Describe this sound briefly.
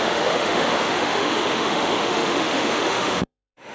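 Rushing white water of a jungle waterfall tumbling over rocks close by, a loud, steady rush.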